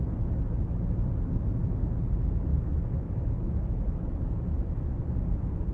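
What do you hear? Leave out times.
Steady low rumble of a moving car's tyre, engine and wind noise, heard from inside the car through the dashcam's microphone.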